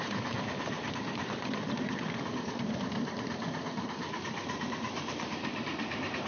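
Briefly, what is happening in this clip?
Ride-on cars of a miniature live-steam railroad rolling along the track, heard from aboard: a steady rumble with a constant clatter of wheels on rail.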